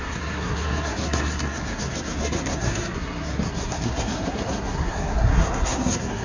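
Fillet knife slicing along a scaled fish on a plastic fillet table: a scratchy crackle of the blade through scales and bones, with sharp ticks here and there. A steady low rumble runs underneath.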